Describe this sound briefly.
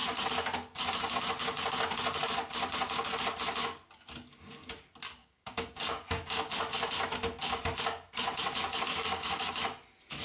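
Torpedo 10/50 portable manual typewriter.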